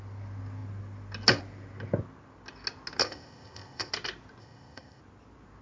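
Automatic record changer at the end of a record: a loud click, then a run of lighter mechanical clicks as the tonearm lifts off the disc and swings back to its rest. A low steady hum cuts off about two seconds in as the player shuts off.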